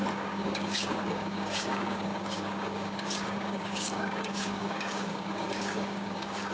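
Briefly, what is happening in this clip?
Electric dough-kneading machine running, its motor humming steadily as the hook arm turns flour and water into dough in a metal bowl.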